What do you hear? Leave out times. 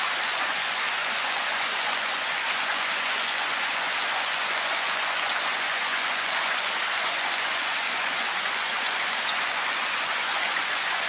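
Steady rain falling, an even hiss with a few sharper drop ticks scattered through it.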